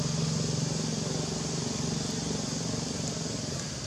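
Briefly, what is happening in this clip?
A vehicle engine running with a steady low hum.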